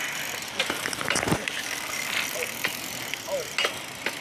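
Bicycle being ridden: a steady rush of wind and tyre noise, with scattered clicks and rattles from the bike and a close run of them about a second in.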